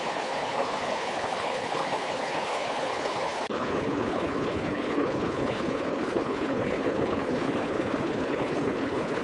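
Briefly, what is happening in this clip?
Steady rushing water of a stream.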